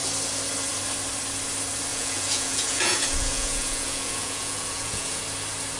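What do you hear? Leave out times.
Chopped onions and garlic, onion and cumin pastes sizzling in hot oil in a non-stick pot, stirred with a wooden spatula that knocks and scrapes against the pan a number of times.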